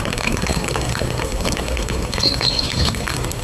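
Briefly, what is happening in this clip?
Raindrops dripping and pattering in scattered clicks.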